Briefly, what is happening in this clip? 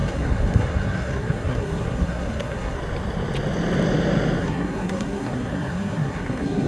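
Steady low hum of a motor vehicle's engine running.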